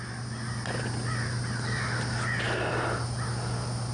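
A blade putter strikes a soft golf ball once about a second in, a single short click, followed by a faint rough noise for a couple of seconds.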